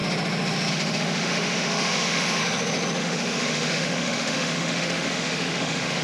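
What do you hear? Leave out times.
Chiltern Railways Class 68 diesel-electric locomotive pulling away with its coaches.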